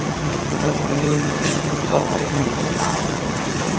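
Indistinct speech, faint and broken, over a steady low background hum.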